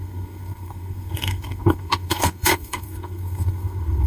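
Spatula cutting through bread pudding in a glass baking dish, with a few short knocks of the spatula against the glass, two sharpest about two and a half seconds in.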